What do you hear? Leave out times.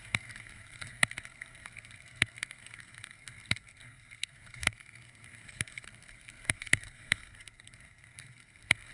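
Skis hissing steadily through deep powder snow during turns.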